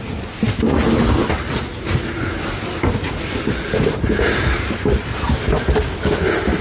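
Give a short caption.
Footsteps climbing stone stairs.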